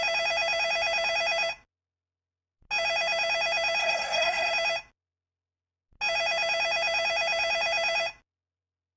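Telephone ringing: three rings with a rapid warble, each about two seconds long, with about a second's pause between them. It is a call ringing out before it is answered.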